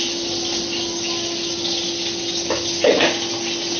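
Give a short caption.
Hot oil sizzling steadily in a kadhai with mustard seeds and curry leaves just added, over a steady low hum, broken by scattered sharp clicks and clinks of a jar and spatula against the pan.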